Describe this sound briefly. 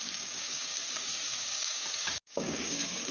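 Chopped onions frying in hot oil in an aluminium pot, a steady sizzle.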